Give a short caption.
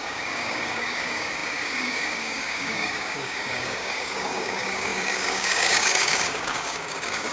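Model railway locomotive's small electric motor running, a steady whirring whine with wheels on the track.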